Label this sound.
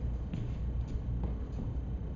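room tone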